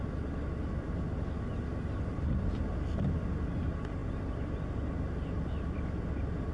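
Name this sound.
ambient noise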